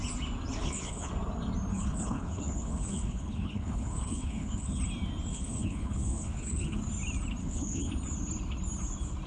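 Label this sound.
cedar waxwing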